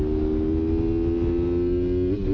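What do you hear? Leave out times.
Pit bike supermoto's single-cylinder engine running hard while ridden, its pitch rising and falling as the rider works the throttle and shifts gears.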